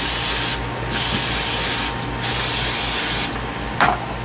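Aerosol cooking spray hissing into a metal muffin tin in three bursts of about a second each, stopping about three and a half seconds in. A brief sharp sound follows near the end.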